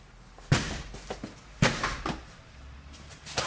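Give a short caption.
A handful of sharp knocks and thumps on a door, irregularly spaced.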